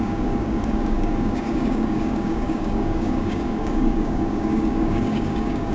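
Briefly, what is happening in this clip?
Stylus scratching and tapping on a pen tablet as words are handwritten, faint over a steady low electrical hum.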